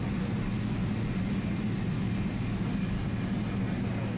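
Steady low drone inside the passenger cabin of a Boeing 777 on the ground before takeoff.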